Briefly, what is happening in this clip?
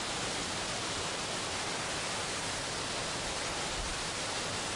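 Steady, unbroken rush of creek water cascading over rock.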